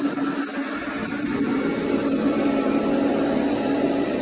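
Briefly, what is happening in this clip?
Robot vacuum cleaner running on a rug: a steady motor-and-suction hum with a low steady tone.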